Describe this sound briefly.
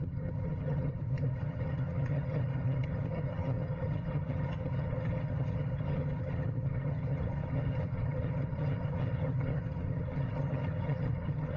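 Steady, loud, muffled rumble picked up by a handlebar-mounted GoPro Hero 2 in its waterproof housing as a bicycle rolls along a wet paved path: road vibration and wind on the camera case, with no distinct events.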